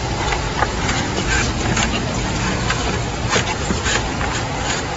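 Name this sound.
vacuum cleaner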